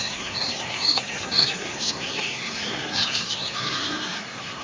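Many small birds chirping and calling over one another in a busy chorus of quick, high chirps and short whistles.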